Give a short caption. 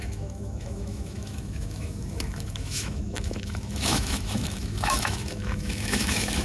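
Dogs and puppies eating and licking up food from gravelly ground, their paws pattering and scuffing on the grit.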